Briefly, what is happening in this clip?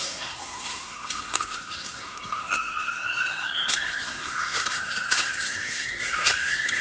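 Southern yellow-cheeked gibbon singing: a long falling note.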